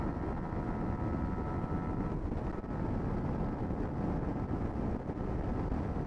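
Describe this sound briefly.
Heavy wind rush on the microphone over a Yamaha MT-15 V2's 155 cc single-cylinder engine held at high revs in fifth gear, accelerating near the bike's top speed. The engine note is steady.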